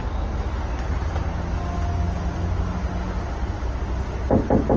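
Steady low rumble, like a running vehicle or road traffic, with a quick run of four or five short, loud sounds near the end.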